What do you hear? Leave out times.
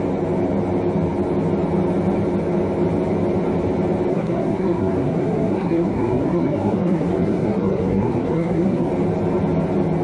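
A vehicle's engine running steadily at low revs with an even hum, heard from inside the cab.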